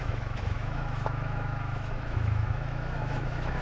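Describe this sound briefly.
Yamaha Vixion motorcycle's single-cylinder engine running under way, its pitch drifting up and down with the throttle, under a heavy wind rumble on the helmet microphone.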